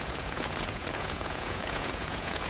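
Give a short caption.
Steady rain falling, with many separate drops heard striking surfaces.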